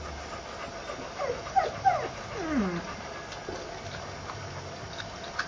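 A dog whimpering: a cluster of short whines that fall in pitch, starting about a second in and lasting about a second and a half.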